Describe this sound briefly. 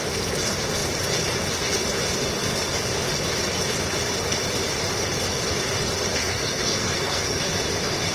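Heavy tropical rain falling in a steady downpour, an even rushing hiss with a few sharper taps here and there.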